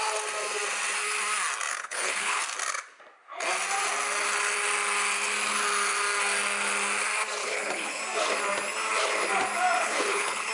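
Cuisinart hand-held immersion blender running in a steel pot of cooked squash and sweet potato chunks, puréeing them into soup. The motor stops briefly about one and a half seconds in and again for half a second a second later, then runs on steadily.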